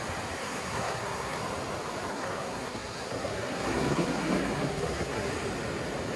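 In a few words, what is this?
ocean waves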